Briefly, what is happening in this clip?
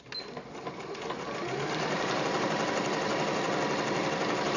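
Janome DC1018 computerized sewing machine stitching through fabric.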